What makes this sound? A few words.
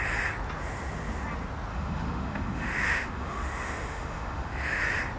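crow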